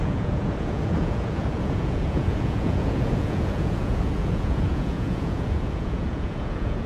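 Heavy ocean surf breaking and rushing, with wind on the microphone: a steady, deep wash of noise with no single distinct crash.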